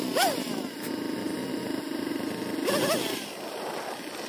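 Snowmobile engine blipped twice in quick succession at the start, its pitch jumping up and dropping back each time, then running more steadily, with one more short rev about three seconds in.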